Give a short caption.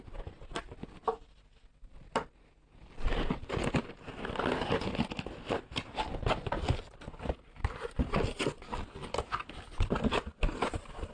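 A cardboard parcel being opened by hand: packaging tearing and crinkling.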